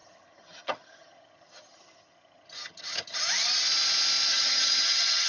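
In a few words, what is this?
drill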